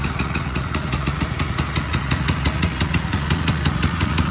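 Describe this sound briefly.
Vintage Vespa scooter's single-cylinder two-stroke engine idling with a fast, even firing beat.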